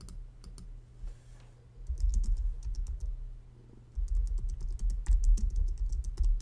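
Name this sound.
keyboard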